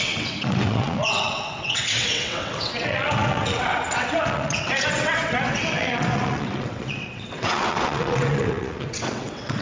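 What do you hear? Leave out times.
Basketball game in a gym: the ball bouncing on the hardwood court amid players' voices calling out, all echoing in the large hall.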